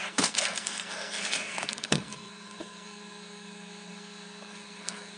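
Rustling and two sharp knocks in the first couple of seconds, then only a steady low electrical hum that cuts out suddenly near the end.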